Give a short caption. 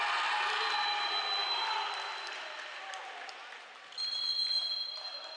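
Futsal game play on a wooden indoor court: shoes squeaking on the floor, the ball being kicked and bouncing, and players shouting, echoing in the hall.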